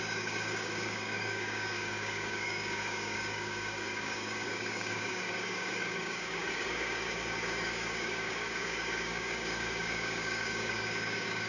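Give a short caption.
Tool-post grinder on a lathe grinding the crank pin journal of a Sea-Doo 4-TEC crankshaft: a steady motor whine with the grinding wheel running against the spinning steel pin. It is taking the scored journal down for a half-millimetre undersize bearing.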